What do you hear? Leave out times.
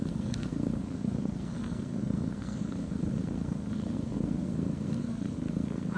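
Tabby kitten purring steadily and noisily.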